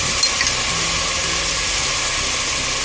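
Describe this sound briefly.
Chicken pieces and blended onion frying in hot coconut oil in a pot.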